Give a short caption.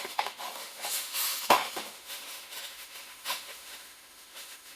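A new transmission speed sensor being unpacked from its cardboard parts box and wrapping.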